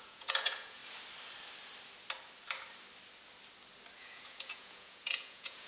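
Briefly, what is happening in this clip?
Irregular light metallic clicks and taps from a bearing flange, shaft and bolts being fitted by hand to a cast-iron lathe apron. They come in scattered clusters with short pauses between them.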